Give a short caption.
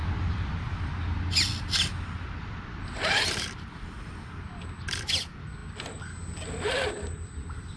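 Redcat Gen8 RC rock crawler climbing over boulders: short, separate bursts of electric motor and gear noise as it is throttled in spurts, mixed with tyres scrabbling and scraping on the rock.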